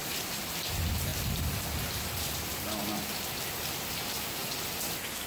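Heavy rain falling steadily on a pool's water surface and the deck around it, with a low rumble of thunder about half a second in that lasts a second or two.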